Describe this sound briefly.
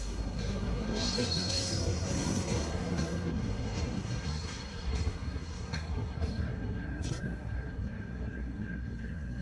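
GO Transit bilevel passenger coaches rumbling past on the rails.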